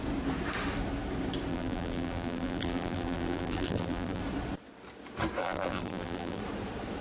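A large kitchen knife chopping through pressure-cooked pork intestine onto a wooden cutting board: a quick run of knocks just under two seconds before the end. Before that come a steady low hum and a few light clicks of metal tongs laying the intestine on the board.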